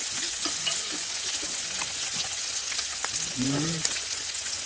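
Beef rib meat sizzling on an electric grill pan: a steady frying hiss with scattered crackling pops of fat.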